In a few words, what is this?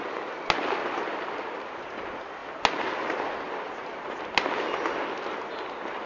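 fireworks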